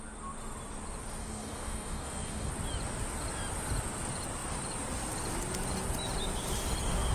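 Outdoor insect ambience fading in and growing louder: a steady high buzz of insects, with small chirps repeating about twice a second over a low rumble.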